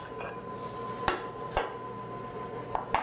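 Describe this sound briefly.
Oven rack and a white baking dish clinking and knocking as a casserole is lifted out of a wall oven.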